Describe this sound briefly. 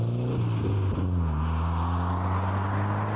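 Ford Sierra Sapphire Cosworth's turbocharged four-cylinder engine accelerating hard away.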